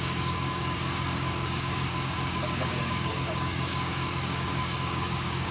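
A fishing boat's engine running steadily at an even speed, a low unbroken hum with a faint high whine over it.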